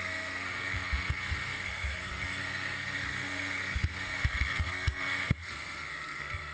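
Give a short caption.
Ski-Doo Safari Citation 250 snowmobile's two-stroke engine running under way, its pitch rising and falling several times with the throttle.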